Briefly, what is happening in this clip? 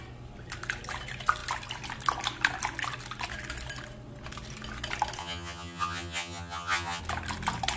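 Balloon whisk with silicone-coated wires beating egg whites to a froth in a glass bowl by hand: a fast, even run of light taps and wet swishes as the wires strike the glass, stopping briefly a few times.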